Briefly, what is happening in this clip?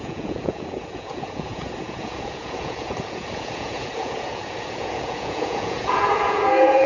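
Trains running on the tracks, their wheels rumbling and clattering.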